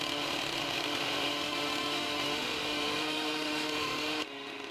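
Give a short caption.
Gas chainsaw running at full throttle, sawing kerfs across a squared log to cut a half dovetail notch.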